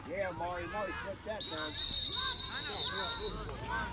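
A referee's pea whistle blown in a run of short trilling blasts for about two seconds, starting about one and a half seconds in, signalling the play dead. Distant shouting voices of players and spectators run underneath.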